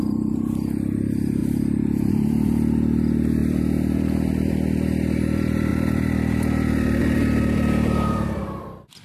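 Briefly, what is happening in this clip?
Small utility vehicle's engine running steadily nearby.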